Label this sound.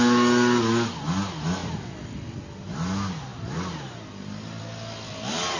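leaf blower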